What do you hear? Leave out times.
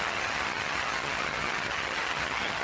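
Audience applauding, a steady dense clapping that holds at the same level throughout.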